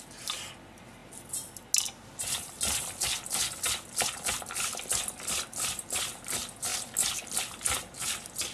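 Sliced lotus root being tossed and rubbed by hand with salt in a stainless steel bowl: rhythmic wet rustling of the slices against the bowl, about three strokes a second, starting about two seconds in.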